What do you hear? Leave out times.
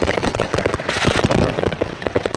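Aerial fireworks going off in rapid succession: many sharp bangs and crackling bursts.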